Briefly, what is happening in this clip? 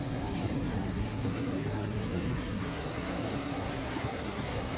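Flooded river rushing past, a steady loud rush of moving water.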